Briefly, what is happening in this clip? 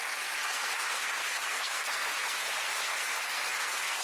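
Audience applauding in a concert hall, starting suddenly at full strength, holding steady.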